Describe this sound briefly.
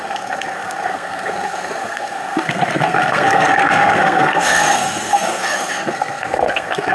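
Scuba diver breathing through a regulator underwater.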